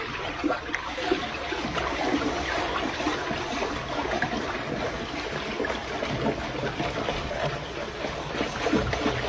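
Toilet flushing: water rushing and gurgling as it swirls down the bowl. It starts suddenly and grows a little louder near the end.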